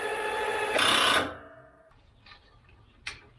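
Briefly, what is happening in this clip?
A John Deere Gator's power-lift motor whining as it raises a rubber-flapped field drag.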